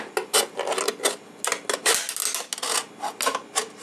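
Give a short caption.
Scissors cutting through the thin aluminium wall of an energy-drink can.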